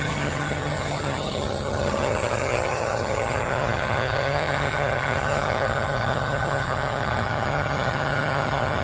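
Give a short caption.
Caterpillar D6C crawler bulldozer's diesel engine running steadily under load as the dozer pushes a large boulder with its blade.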